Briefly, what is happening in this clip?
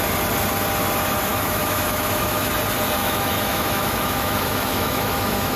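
John Deere S785 combine harvester cutting wheat close by, its engine and threshing machinery running with a steady hum and a faint steady whine.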